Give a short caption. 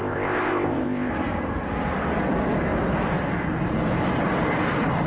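Twin turbofan engines of a Boeing 787 jet airliner at high thrust as it climbs steeply overhead.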